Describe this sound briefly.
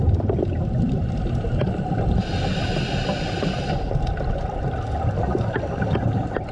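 Scuba breathing heard underwater.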